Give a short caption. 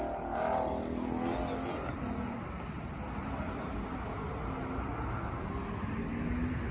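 Cars with loud aftermarket exhausts accelerating away.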